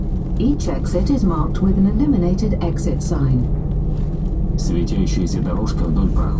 Yerevan, Arménie - Into the plane
Take off of the Aeroflot plane from Yerevan Armenia, Zvartnots airport, to Moscow Russia, Sheremetyevo airport.
Yerevan, Armenia, 15 September